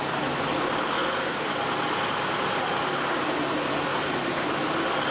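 ACE forklift's engine running steadily while its paper roll clamp arms close around a large paper roll, with a faint high whine coming in about half a second in.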